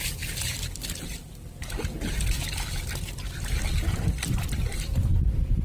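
Shallow muddy water trickling and sloshing around a mud bank, fading out about four and a half seconds in, over a low rumble.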